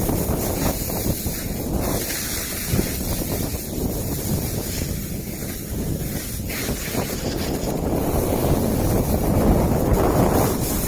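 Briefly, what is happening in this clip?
Wind buffeting the microphone of a phone carried by a downhill skier, with the rush of skis sliding over snow.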